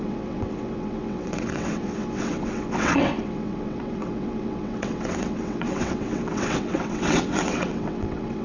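Knife work on a red onion: soft scraping and rustling, one sharp knock a little over three seconds in, and a few quieter strokes later.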